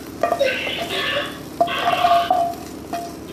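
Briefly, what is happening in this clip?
Stir-fried garlic scapes and pork strips being scraped out of a non-stick wok into a serving dish. A spatula scrapes across the pan in several strokes, and sharp knocks of spatula on pan come through.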